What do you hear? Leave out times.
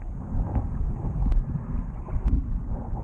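Underwater water noise heard through a camera's waterproof housing: a muffled, uneven rumble and gurgle of water moving past the camera as it is swept along.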